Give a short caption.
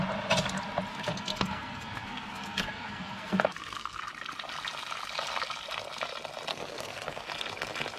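Water sloshing with scattered clicks and knocks.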